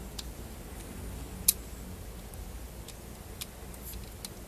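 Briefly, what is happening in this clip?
Small clicks and taps of LEGO Technic plastic parts being handled as rubber bands are fitted onto the beams.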